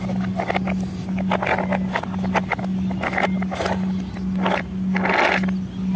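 Plastic take-apart toy train being handled and turned over: scattered light clicks and knocks of plastic, with a longer scrape about five seconds in.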